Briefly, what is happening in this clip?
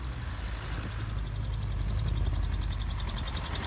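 Engines of vehicles rolling past at parade pace, a vintage tractor's engine among them.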